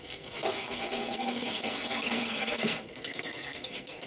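Kitchen tap running for about two seconds as a natural-bristle dish brush is wetted under it. Then comes a quick run of light ticks as the wet bristles are dabbed against a small ceramic dish.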